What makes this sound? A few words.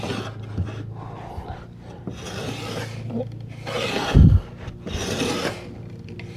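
hand plane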